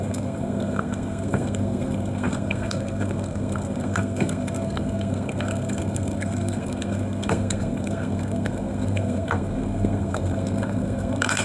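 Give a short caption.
Toy Manchester Terrier chewing and crunching a raw meaty bone: irregular wet crunches and sharp clicks.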